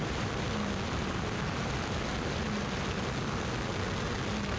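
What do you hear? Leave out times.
Long strings of red firecrackers going off in a continuous, dense rapid crackle.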